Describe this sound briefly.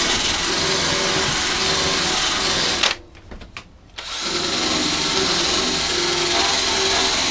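Power drill spinning a wire wheel brush against the rusty steel of a lawnmower deck, scouring off rust and flaking paint.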